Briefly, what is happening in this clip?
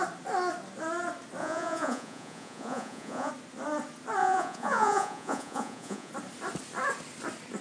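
Young puppies whimpering and squealing.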